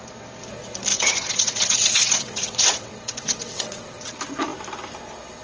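Hands handling a pack of trading cards: a crackling, clicking burst of wrapper and card handling about a second in that lasts about two seconds, then scattered lighter clicks as cards are set down.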